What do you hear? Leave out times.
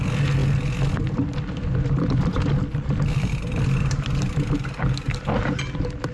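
Mountain bike rolling along a dirt singletrack: a steady rolling rush of the tyres over the ground.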